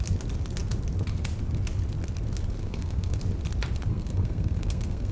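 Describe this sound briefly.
Wood fire crackling: irregular sharp pops and snaps over a steady low rumble.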